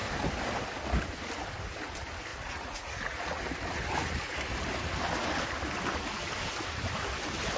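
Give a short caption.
Water rushing and splashing along the hulls of a Windrider 17 trimaran sailing fast through choppy waves, with wind buffeting the microphone as a low rumble.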